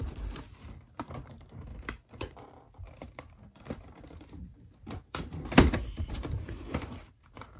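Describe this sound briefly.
Toy packaging being handled and pried at by hand: irregular clicks, taps and knocks.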